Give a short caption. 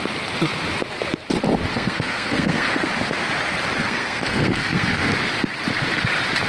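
Steady monsoon rain falling, with many close drops ticking near the microphone.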